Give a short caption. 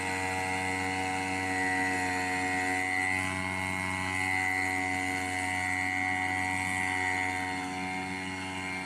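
Small engine of a backpack power sprayer running steadily at constant speed while spraying, a steady hum with a higher, slightly wavering whine over it.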